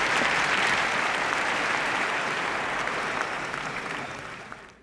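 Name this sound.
audience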